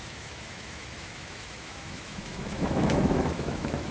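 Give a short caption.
Steady rain falling on wet pavement.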